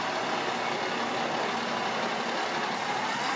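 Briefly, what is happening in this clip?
Automated side-loader garbage truck at work: the engine runs steadily while the hydraulic arm grips, lifts and dumps wheeled garbage carts, with repeated irregular knocks and clatter from the carts and arm.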